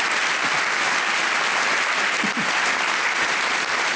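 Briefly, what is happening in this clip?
A large seated audience applauding, steady clapping that keeps going without a break.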